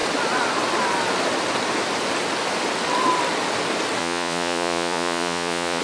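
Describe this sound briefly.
Steady rush of a mountain creek pouring into a pool, with a few short, faint high-pitched sounds scattered over it.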